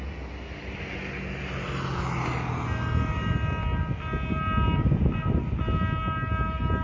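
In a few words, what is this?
trolley horn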